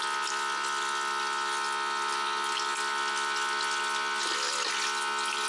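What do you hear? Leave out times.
A small battery-powered faucet pump running steadily, with a constant motor hum and water splashing into a steel basin as hands are washed under it.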